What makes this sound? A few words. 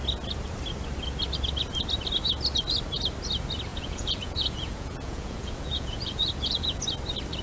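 bird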